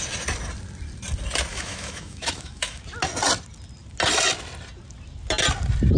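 Metal shovel scraping and pushing charcoal embers, ash and sandy dirt aside, in about six separate strokes with light clinking of the charcoal, then a heavier dull thump near the end.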